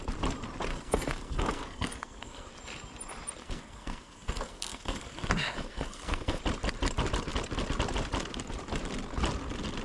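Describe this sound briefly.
Mountain bike clattering fast down a stone-flagged, rocky path: a dense, rapid rattle of tyres knocking over the stones and the bike shaking, over a low rumble.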